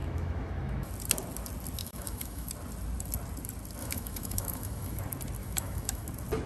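Split firewood burning in a stove's firebox, crackling with many irregular sharp snaps and pops that begin about half a second in, after a low rumble.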